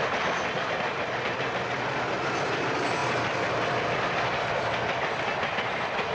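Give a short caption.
Soo Line 2719's steam passenger train passing close: a steady rush of the 4-6-2 Pacific locomotive and the passenger cars rolling over the rail joints.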